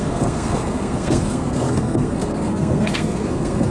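Towboat's engine running steadily at low speed, a continuous low rumble, while it maneuvers with a disabled yacht tied alongside.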